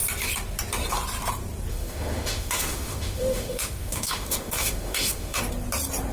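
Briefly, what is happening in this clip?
A steel spoon scraping and clicking against a stainless-steel bowl while scooping out garlic and onion paste: a run of short scrapes and clinks at irregular intervals.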